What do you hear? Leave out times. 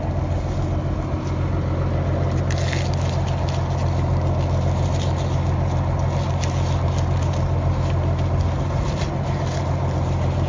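Tractor engine idling steadily, with dry corn husks crackling and rustling as they are pulled back from an ear by hand, a few sharper crackles now and then.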